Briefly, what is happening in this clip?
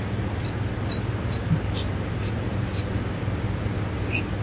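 Scissors snipping through a mink fur coat's material.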